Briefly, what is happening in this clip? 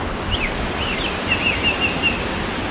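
Small songbirds calling.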